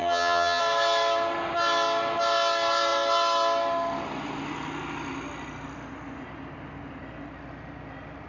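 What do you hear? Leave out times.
Locomotive air horn sounding loudly in three blasts.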